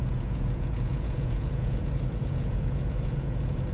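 Semi truck's diesel engine running steadily with road noise, heard from inside the cab while driving.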